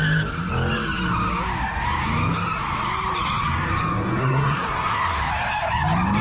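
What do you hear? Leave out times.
A car spinning donuts, its tyres screeching continuously with a wavering pitch while the engine revs up and down hard.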